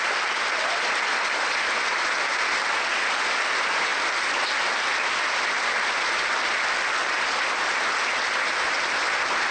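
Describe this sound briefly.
A large audience applauding steadily, many hands clapping at once in a big auditorium.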